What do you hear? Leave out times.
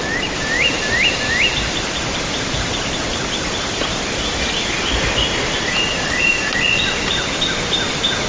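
Birds chirping and trilling in short repeated runs over a steady outdoor hiss.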